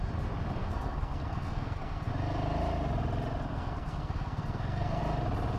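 Royal Enfield Himalayan 450's single-cylinder engine running at low road speed over a rough, broken stretch. The engine note dips and picks up again a couple of times as the throttle changes, and a steady higher whine joins it about two and a half seconds in.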